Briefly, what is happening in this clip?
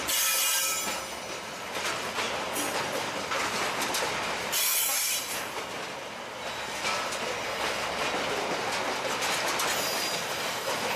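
Container freight train's wagons rolling past close by.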